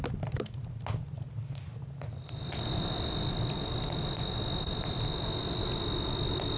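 Campfire crackling with scattered sharp pops. About two and a half seconds in, a steady high cricket trill joins over a low background rumble.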